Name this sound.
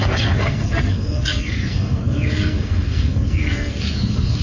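animal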